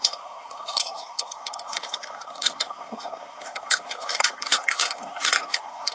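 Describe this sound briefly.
Plastic casing parts and top cover of a Pantum P2516 laser printer being handled and fitted together.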